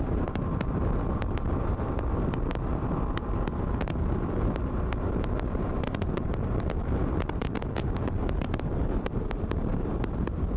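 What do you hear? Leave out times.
TVS Apache RR310's single-cylinder engine revving hard under full acceleration.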